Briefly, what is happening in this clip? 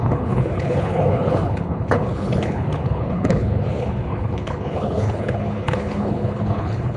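Skateboard wheels rolling on a concrete bowl, a continuous low rumble with occasional sharp clicks.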